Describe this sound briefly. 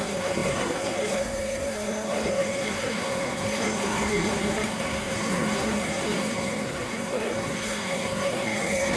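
Boom lifts' electric hydraulic drives running.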